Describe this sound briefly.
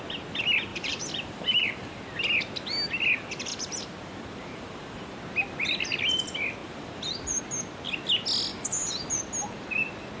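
Birds chirping in repeated bursts of quick, short high notes, with brief lulls, over a faint steady hiss.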